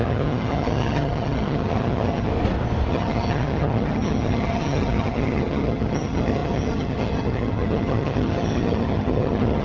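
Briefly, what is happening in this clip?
Autorack freight cars of a CN train rolling past steadily: a continuous rumble of steel wheels on rail with clicking over rail joints.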